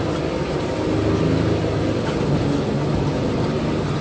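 Small car's engine running at low speed while the car wades through deep floodwater, heard from inside the cabin as a steady low drone.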